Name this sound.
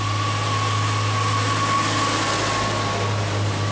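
train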